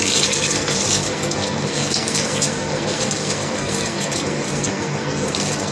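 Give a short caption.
A pot of maqluba, rice and meat in stock, simmering under a glass lid on a gas stove: steady bubbling with fine spitting crackles, over a steady low hum.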